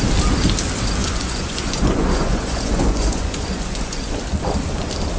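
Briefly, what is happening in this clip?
Recorded thunderstorm.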